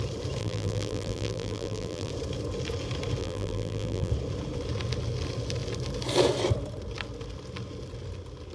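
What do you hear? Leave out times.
Bicycle on Panaracer GravelKing EXT tyres rolling over a sandy dirt and gravel road: a steady low rumble with scraping and crackling of grit.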